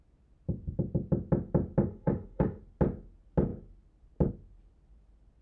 Sound effects > Objects / House appliances
Subject : A door hinge making this noise as it swings open narually. As if someone was knocking at it. Date YMD : 2025 04 19 Location : Indoor Gergueil France. Hardware : Tascam FR-AV2, Rode NT5 XY Weather : Processing : Trimmed and Normalized in Audacity.